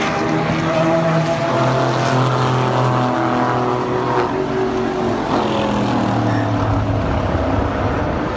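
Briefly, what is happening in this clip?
Engines of several cars running at speed around a road-racing circuit, overlapping, their pitch rising and falling as they accelerate and pass.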